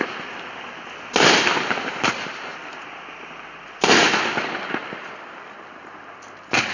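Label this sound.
fireworks cake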